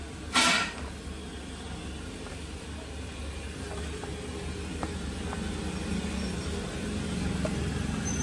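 Steady low background rumble, like engine or traffic noise, with a short loud hiss about half a second in and a few faint clicks in the middle.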